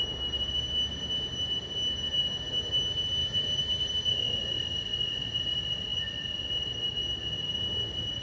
Pl. Popocatépetl, Hipódromo, Cuauhtémoc, Ciudad de México, CDMX, Mexiko - Soundsignature Pipe
A mobile street vendor with a potato grill using the hot air from his mobile oven to power his sound signature.
27 April, ~19:00